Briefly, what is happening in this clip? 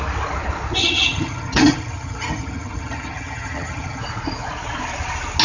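Steel tyre lever scraping and clanking against a steel wheel rim as the tyre bead is levered over the rim.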